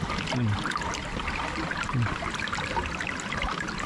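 Shallow river water trickling and splashing, with many small splashes as hands feel about in it for shrimp and crabs.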